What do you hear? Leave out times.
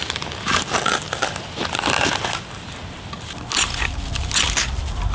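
Knife spine scraped down a ferrocerium rod to throw sparks into a tinder bundle.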